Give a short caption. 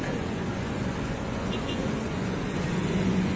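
Steady road traffic noise: vehicle engines running with a continuous low hum and no clear single event.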